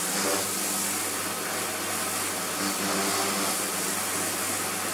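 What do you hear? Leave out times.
Karcher pressure washer running: the pump motor's steady hum under the hiss of the high-pressure water jet spraying onto a plastic sun lounger.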